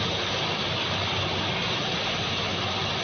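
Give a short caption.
Kubota combine harvester running steadily while it cuts standing corn, its engine noise with an even low pulsing throb.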